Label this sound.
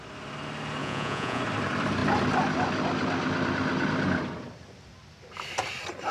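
car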